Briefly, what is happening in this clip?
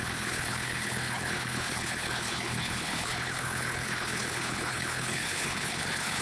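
Kubota tractor's diesel engine running steadily while its front loader handles large square straw bales, the engine note shifting a couple of times.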